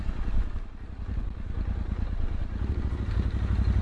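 Royal Enfield Interceptor 650's parallel-twin engine running while the bike is ridden, heard from on board as a loud, steady low rumble.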